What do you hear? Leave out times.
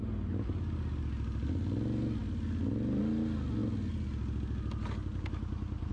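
Can-Am Outlander 850 XT ATV's V-twin engine running on the trail.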